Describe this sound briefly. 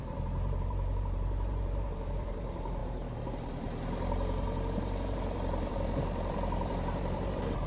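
JCB backhoe loader's diesel engine running steadily as the machine drives over rough ground, the rumble swelling and easing.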